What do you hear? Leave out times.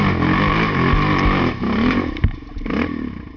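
Quad ATV engine revving hard and easing off as it is ridden over rough, muddy trail, with frequent clattering knocks from the machine.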